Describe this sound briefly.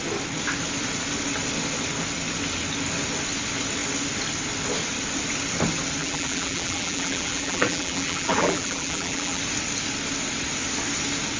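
Chicken pieces deep-frying in a saucepan of hot oil, a steady sizzle. A few short louder sounds cut through.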